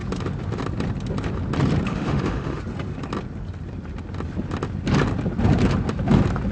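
Inside the cabin of a Fiat Tempra station wagon driving over a potholed road: steady road and engine noise with repeated knocks and rattles from the suspension and body as the car jolts through holes. The jolts are heaviest about four and a half to six and a half seconds in.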